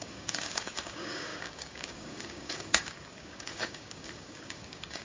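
Plastic pieces of an MF8 Starminx I twisty puzzle clicking and scraping as its faces are turned by hand while it is scrambled, in a string of irregular sharp clicks. The puzzle turns somewhat roughly, not smoothly.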